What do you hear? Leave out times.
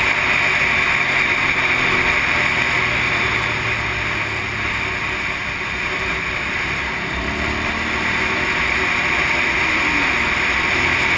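Sport motorcycle engine heard from the rider's helmet camera.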